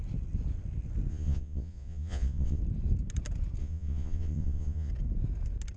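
Wind buffeting the helmet-camera microphone over the rumble of a mountain bike's tyres rolling down loose gravel and rock. A few sharp clicks and rattles from the bike come through, a cluster of them about halfway through and another just before the end.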